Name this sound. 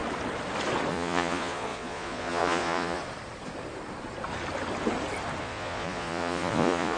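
surf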